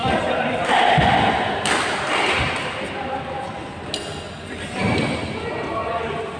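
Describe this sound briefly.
Badminton rackets striking shuttlecocks in doubles rallies, sharp hits scattered irregularly with thuds of players' footsteps, under the chatter of players' voices in a reverberant indoor hall.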